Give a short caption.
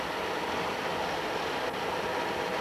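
Steady road and wind noise of a car in motion.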